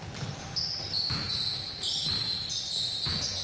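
A basketball bouncing repeatedly on the court floor as it is dribbled, with high squeaks of sneakers on the court.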